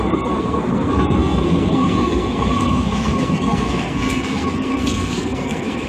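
San Francisco Muni Breda light rail train pulling into an underground station platform and slowing. Its wheels rumble steadily on the rails, with light clicks from the track in the middle of the pass.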